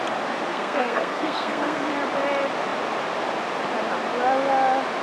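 Steady rushing of whitewater rapids on the McKenzie River.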